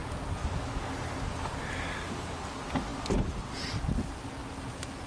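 The driver's door of a Mercedes-Benz 190E Evo II shut once, a single sharp thump about midway, with a few lighter clicks around it over a steady low rumble.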